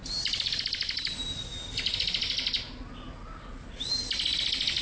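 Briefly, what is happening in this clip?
A caged bar-winged prinia (ciblek) singing vigorously and without pause.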